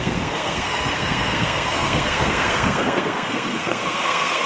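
Electric trains passing on the multi-track line below, a steady rushing rumble of wheels and motion. About three seconds in, the low rumble drops away and a lighter rushing noise carries on.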